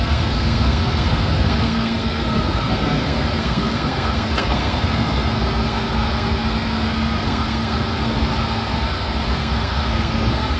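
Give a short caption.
Seibu 4000 series electric train running at steady speed, heard from inside the car: a continuous rumble from the wheels and running gear, with a steady motor-and-gear hum.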